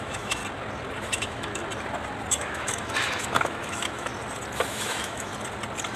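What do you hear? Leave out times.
Small metal parts clinking and tapping as they are handled in a tray of used oil, scattered irregular clicks over a steady background noise.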